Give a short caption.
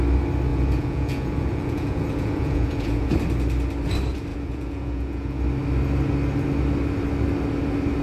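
Cabin sound inside a moving Volvo B12BLE bus: the rear-mounted diesel engine drones low, its pitch stepping up and down with speed and gear changes, under a steady loud hum from the air conditioning, which is noisy enough to drown out talk.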